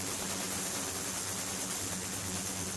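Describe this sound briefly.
Steady electric hum of an ultrasonic water-tank setup with its liquid-circulation pump, several even tones stacked together over a hiss of running water, with a thin high whine above. The sound cuts out for an instant late on.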